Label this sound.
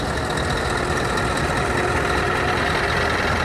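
truck engine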